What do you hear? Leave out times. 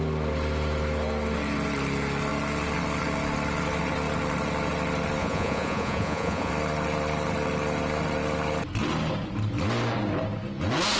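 Porsche 718 Cayman GT4's flat-six running on a cold start through a Dundon Motorsports Cracked Pretzel Inconel exhaust, echoing in the garage.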